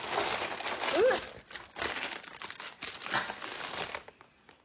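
Baking parchment crinkling and rustling as it is handled and peeled off a turned-out cake, with a short vocal exclamation about a second in. The crinkling stops a little after four seconds.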